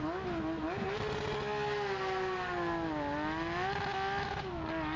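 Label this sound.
race car engine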